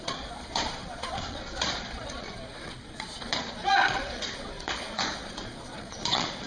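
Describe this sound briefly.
Badminton rackets hitting shuttlecocks and players' footfalls on a sports-hall floor: many sharp, irregular hits from this and neighbouring courts, over a steady murmur of voices in the hall.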